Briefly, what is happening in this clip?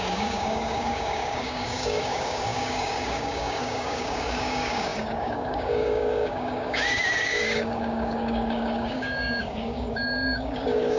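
Metal RC excavator's electric motors whining as the boom, arm and bucket move.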